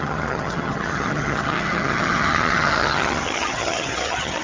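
Road traffic on a highway, with a vehicle passing that swells to a peak about two and a half seconds in and fades. It then changes to a steadier outdoor noise with a higher hiss.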